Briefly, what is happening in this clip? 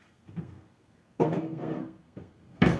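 Metal wire whisk beating pancake batter in a red plastic bowl: a fast, continuous scraping and clicking against the bowl.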